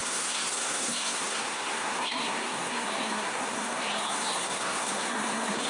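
Sand pouring from a bag into the hollow plastic base of a Simplay3 dig-free mailbox, a steady hiss.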